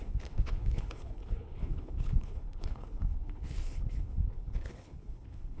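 Sheets of paper rustling and sliding as they are moved aside and a fresh blank sheet is laid on a textbook, with small taps and knocks of handling. There is a longer rustle about four seconds in.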